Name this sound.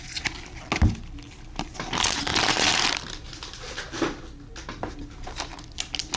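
card pack wrapper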